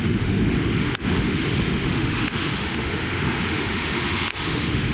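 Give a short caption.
Thunderstorm wind gusting over the microphone with a steady rush of rain, broken by several sharp ticks.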